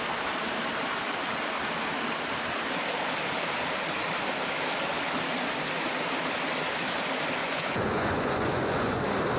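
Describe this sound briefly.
A small waterfall and mountain stream rushing steadily over rocks.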